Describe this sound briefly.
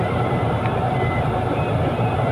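Steady engine and road rumble heard from inside a moving road vehicle.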